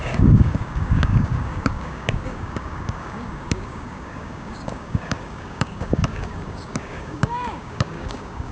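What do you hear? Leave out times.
Football being dribbled and juggled on artificial turf: scattered, irregular sharp taps of foot on ball and ball on the pitch, over faint background voices.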